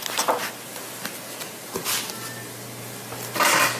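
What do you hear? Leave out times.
Handling noise from a phone camera being set up: rubbing and scattered knocks.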